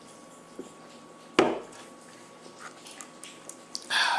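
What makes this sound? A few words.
soda can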